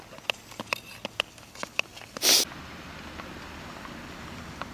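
Speed-skate blades clicking and scraping on hard outdoor ice in sharp, irregular ticks, about two a second. About two seconds in comes a brief loud rush of noise, and after it a steady hiss with a few faint blade ticks.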